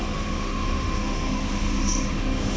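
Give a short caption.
Stadtbahn light-rail car standing at an underground platform, its onboard equipment giving a steady hum of several fixed tones.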